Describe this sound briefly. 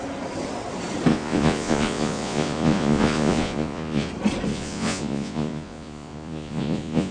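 Hiroshima Electric Railway streetcar running past, its wheels clacking over rail joints.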